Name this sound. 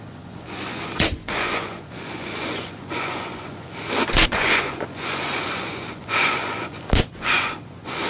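blows to face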